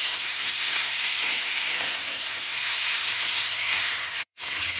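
Drumstick pieces, potatoes, onion and tomato sizzling steadily in hot oil in a metal kadai while a metal spatula stirs them. The sound cuts out for a moment about four and a half seconds in, then resumes.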